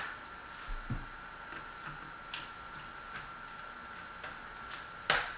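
Sharp, separate clicks and snaps as a small screwdriver pries at the bottom access panel of a Dell Vostro 3360 laptop. There are about half a dozen, spread out, with a low knock early on and the loudest snap near the end.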